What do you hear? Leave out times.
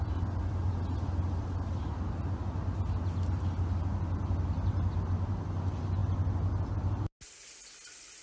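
A toilet flushing with a rush of water after a cat presses the wall flush button. Before it there is a steady low rumbling noise; after it come short bursts of voices and laughter.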